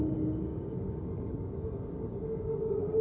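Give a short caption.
Renfe series 450 double-deck electric train heard from inside while it runs into a station.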